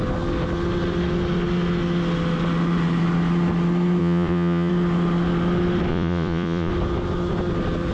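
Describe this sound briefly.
Outboard motor running at a steady speed, pushing a small aluminium fishing boat along, with water rushing past the hull and wind on the microphone.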